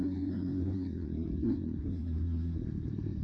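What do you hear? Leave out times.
Off-road motorcycle engine running under riding load along a rough dirt trail. Its pitch rises and falls repeatedly as the throttle opens and closes, with occasional knocks and rattles as the bike goes over bumps.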